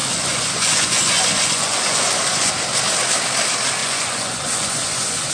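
Pressure washer running, its high-pressure water jet hissing against a car's wheel and underbody, with a steady motor drone underneath. The spray sounds sharper from about half a second in.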